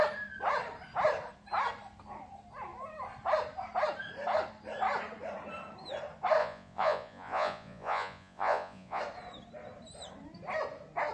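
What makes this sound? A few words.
dog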